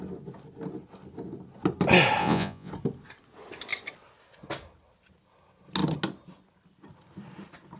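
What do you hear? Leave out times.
Pipe wrenches gripping and turning a threaded water-line fitting overhead to break the joint loose: scattered metal knocks, clanks and scraping of the wrench jaws on the pipe.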